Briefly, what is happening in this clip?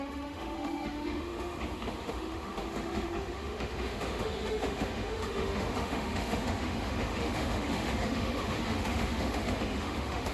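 Nankai electric commuter trains passing through a station, with wheels clattering on the rails.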